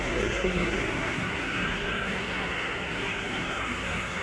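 Steady engine drone, with a rush of noise that swells about half a second in and slowly eases off, like a vehicle going by.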